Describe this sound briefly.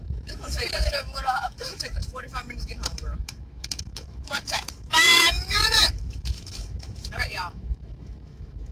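A woman's voice in scattered bursts over the steady low rumble of a car driving, heard from inside the cabin.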